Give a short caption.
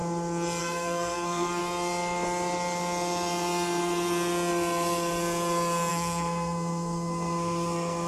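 Dumas radio-controlled model airboat running flat out, its motor and air propeller giving a continuous high, steady buzz.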